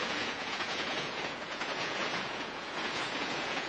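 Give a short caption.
A Southern Pacific freight train's cars passing close by, their steel wheels on the rails making a steady rolling noise.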